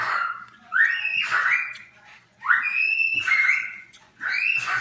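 A run of four loud, high-pitched cries, each about a second long, with the pitch sliding up and down.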